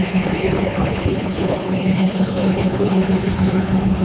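Parked Greyhound coach bus idling: a steady low drone under an even hiss, unchanging throughout.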